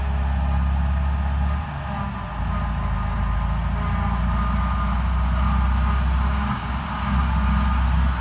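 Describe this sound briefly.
Tractor engine running steadily as it tows a loaded silage trailer across the field, drawing nearer and growing gradually louder.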